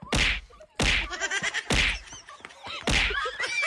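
Four loud whacks, about one a second, with children shouting and laughing between them and squealing after the last one.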